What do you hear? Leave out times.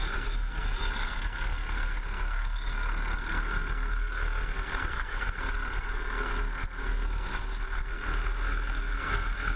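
Go-kart engine running steadily at speed through a lap, its pitch shifting slightly as the kart goes through the corners, with a strong steady low rumble underneath.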